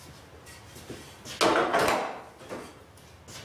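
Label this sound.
spirit level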